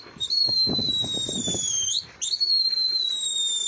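A person whistling high and loud, twice in a row, each whistle rising sharply and then sliding slowly down in pitch for about a second and a half. These are a pigeon flyer's whistle signals to a flock as it is being turned in the sky.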